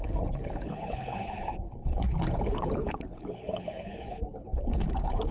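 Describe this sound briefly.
Scuba diver breathing through a full-face mask's demand regulator.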